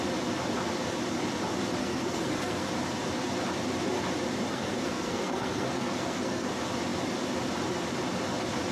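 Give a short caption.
LG Direct Drive 6 Motion front-loading washing machine in its main wash, the drum turning and tumbling laundry through sudsy water with a steady sound. A few sharp clicks stand out.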